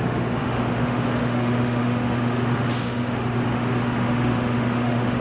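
Steady, loud drone of machinery in an underground tunnel, with a constant low hum, and a brief hiss about three seconds in.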